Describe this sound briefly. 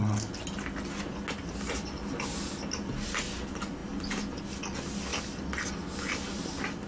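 Close-miked chewing and biting of sauced sotteok sotteok skewers (sausage and rice cake), with many short wet mouth clicks.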